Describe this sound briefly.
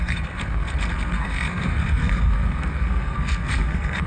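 Airflow buffeting a GoPro camera on a Parkzone Radian Pro RC glider in flight: a steady low wind rush that swells and eases as the plane manoeuvres.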